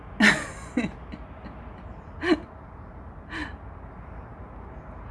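A person's voice making four short exclamations without words, each falling in pitch, the first and loudest about half a second in.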